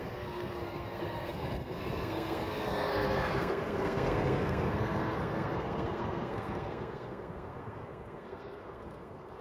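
GM-built Irish Rail Class 071 diesel-electric locomotive running as it shunts slowly through the yard, its two-stroke EMD 645 diesel engine swelling to its loudest a few seconds in, then easing off.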